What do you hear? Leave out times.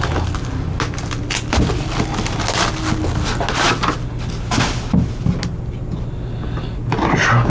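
A sealed cardboard trading-card box being handled and opened: irregular scratches, taps and rustles of fingers working the box.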